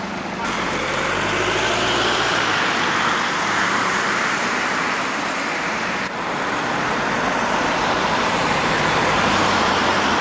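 Engines and road noise of a slow-moving heavy-haulage convoy, the heavy-load truck with its escort van and police cars, a steady running sound. The level jumps abruptly about half a second in and again a little past the middle.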